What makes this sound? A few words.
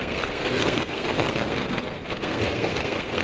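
wind noise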